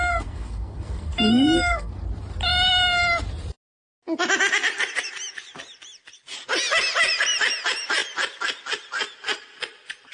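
A husky crying and whining in rising, howl-like calls, then after a short break a run of high-pitched cries that speed up into quick pulses and trail off.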